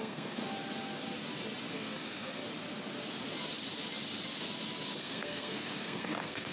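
Automatic car wash spraying water onto the car, heard from inside the cabin as a steady hiss that grows louder about three seconds in, with a few light knocks near the end.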